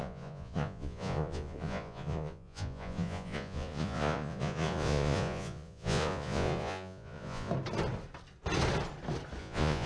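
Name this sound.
scrap handling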